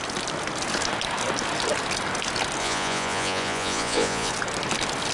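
Steady hiss of falling water, with a few louder single drops.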